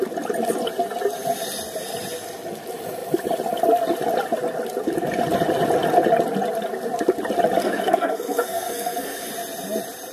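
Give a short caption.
Scuba diver's regulator breathing underwater.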